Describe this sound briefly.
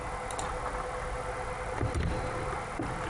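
Computer mouse clicking a few times over faint background noise with a steady hum.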